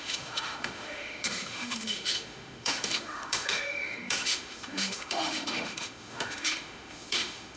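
A utensil stirring melting cheese cubes and milk in a stainless steel saucepan, scraping around the pan with several sharp clinks against its sides.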